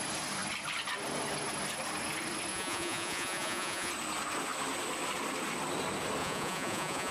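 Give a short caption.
LZ-1500L open dual-shaft mixer running: its high-speed disperser and anchor agitator churn liquid in the stainless steel vessel, making a loud, steady rush of motor and splashing noise.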